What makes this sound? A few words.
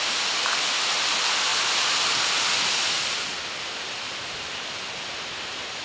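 ambient noise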